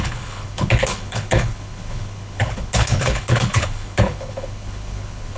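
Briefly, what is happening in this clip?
Computer keyboard typing: quick runs of key clicks in several bursts, with short pauses between them, as terminal commands and a login are typed in.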